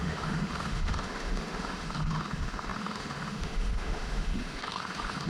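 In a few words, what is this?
fishing reel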